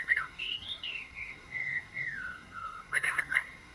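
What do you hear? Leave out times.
White-rumped shama singing: three sharp clicks.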